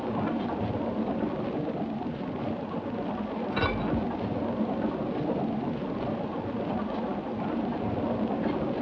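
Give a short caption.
Steady rumbling noise of a train running.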